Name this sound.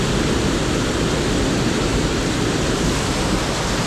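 river rapids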